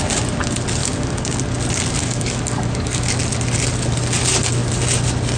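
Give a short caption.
Plastic cling wrap crinkling and rustling as it is handled and folded around a small vise, in irregular spells with quieter gaps in between. A faint steady low hum runs underneath.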